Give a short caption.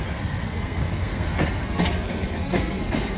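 Double-deck passenger coaches of a departing train rolling slowly past: a steady wheel rumble with irregular clicks and clatter of wheels over rail joints.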